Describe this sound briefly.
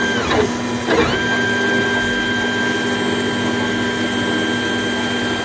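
Leapfrog Creatr HS 3D printer's stepper motors whining as the print head traces a skirt outline.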